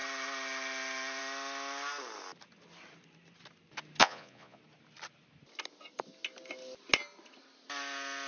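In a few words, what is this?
sawmill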